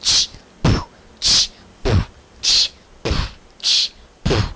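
A person making rhythmic mouth noises: a sharp hiss alternating with a short, low vocal sound that falls in pitch, four of each, one pair about every 1.2 seconds.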